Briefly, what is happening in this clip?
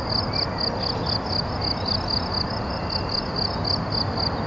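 Crickets trilling steadily in one high, rapidly pulsing note over an even low background rumble.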